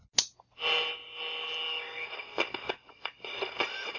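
Radio-transmission static: a sharp click, then a steady hiss with a hum of several steady tones, breaking up into scattered crackles and clicks after about two seconds, as on a radio link.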